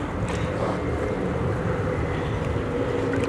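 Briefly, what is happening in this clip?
Steady rushing noise of wind on the microphone outdoors, with a few faint clicks.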